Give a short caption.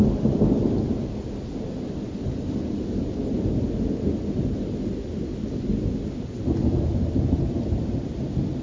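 Thunder during a rainstorm.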